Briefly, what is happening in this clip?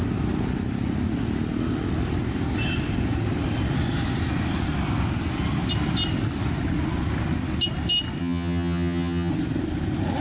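Motorcycle engines of a large riding group, a steady low drone from many bikes moving together.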